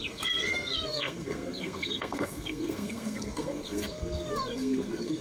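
Birds calling, a steady run of short, high, falling chirps repeated over and over, with a sharp click or two in the middle.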